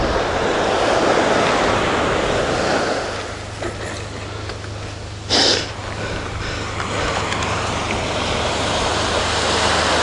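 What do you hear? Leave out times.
Surf washing up a sand beach in long swells, with wind rumbling on the microphone.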